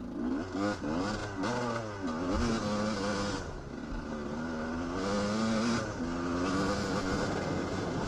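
Off-road enduro motorcycle engine being ridden hard along a dirt trail, its pitch repeatedly rising and falling with throttle and gear changes. The engine picks up about half a second in.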